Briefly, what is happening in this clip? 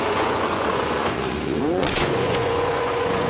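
Performance engines revving hard over and over, each rev climbing to about the same top and dropping back, sometimes held briefly at high revs.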